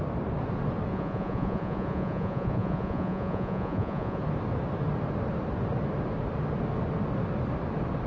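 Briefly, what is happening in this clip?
A Tohoku Shinkansen bullet train passing through the station without stopping: a steady hum.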